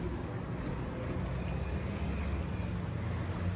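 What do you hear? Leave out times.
City road traffic: vehicle engines running steadily.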